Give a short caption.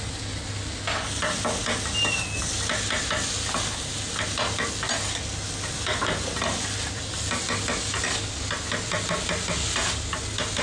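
Food sizzling on a hot flat-top griddle.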